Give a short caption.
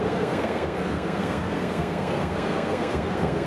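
Steady din of a crowd in a large hall, with a drawn-out shout early on and no clear speech.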